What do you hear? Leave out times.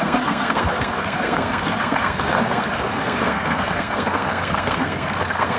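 Small shallow stream flowing steadily over a low drop into a pool: continuous trickling and splashing water.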